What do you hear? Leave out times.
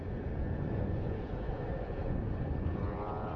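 Fuji T-7 trainer's turboprop engine and propeller running at power on its takeoff roll.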